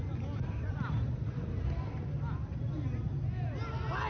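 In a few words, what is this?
shouting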